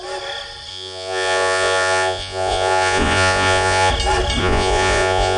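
A steady horn-like whistle tone made of several notes at once, sounded in about five long blasts of roughly a second each. A low engine-like rumble joins underneath about halfway through.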